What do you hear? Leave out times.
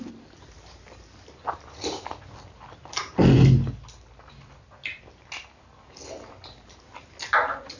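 Close-up eating sounds: crisp fried battered fritters (beguni and cauliflower pakoras) being bitten and crunched, with chewing and many small wet mouth clicks.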